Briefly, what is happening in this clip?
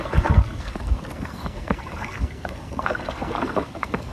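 Small waves lapping and splashing against the hull of an Intex Challenger K1 inflatable kayak, in irregular little slaps.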